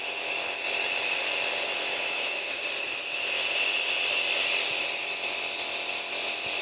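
Compressor nebulizer switched on, its motor and pump running with a steady, loud electric buzz as it makes mist. It starts suddenly.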